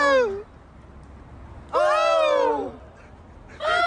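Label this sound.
human voice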